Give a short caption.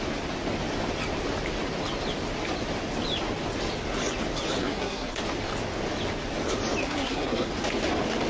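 Small birds chirping again and again, short high chirps that fall in pitch, with soft squelching of rice and curry being mixed by hand and chewed underneath.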